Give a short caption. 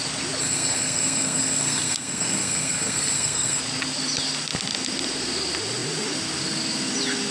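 Steady high-pitched insect chirring, a continuous shrill buzz with a faint pulse to it, under a few short sharp clicks.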